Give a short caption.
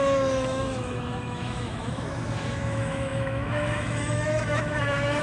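Feilun FT012 RC speedboat's brushless motor whining at speed over the hiss of its wake.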